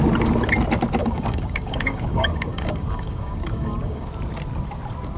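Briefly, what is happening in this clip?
Water and wind noise around a small fishing boat.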